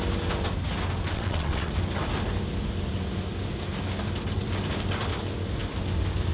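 Heavy rain beating on a moving car, with a steady low rumble of engine and tyres beneath it.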